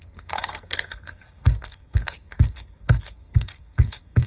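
An ink pad tapped repeatedly onto a rubber stamp mounted on an acrylic block, about two short dull taps a second, starting about one and a half seconds in after a few light handling clicks.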